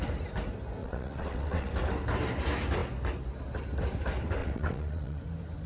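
Tram rolling past on steel rails, its wheels clacking over rail joints with a low rumble that swells in the middle and eases near the end.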